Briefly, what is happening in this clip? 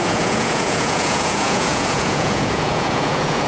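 City buses with diesel engines running and passing, a steady engine hum over continuous traffic noise.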